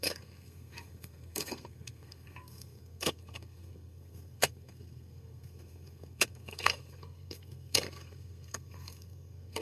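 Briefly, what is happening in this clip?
Long-handled shovel digging a trench in dry, clumpy earth.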